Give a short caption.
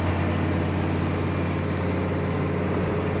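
Diesel engine of a Grove rough-terrain crane running.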